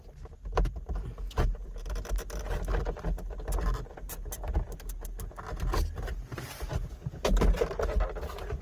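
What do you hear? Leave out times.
Plastic overhead console trim above a C7 Corvette's rear-view mirror being pried loose with a nylon pry tool: irregular clicks, creaks and scrapes as its spring clips resist.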